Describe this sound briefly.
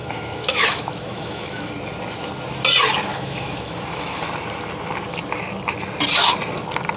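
A spatula stirring a spicy shredded filling in a metal pan.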